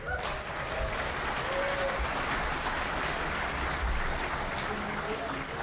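Audience applause, a steady wash of clapping that dies away near the end.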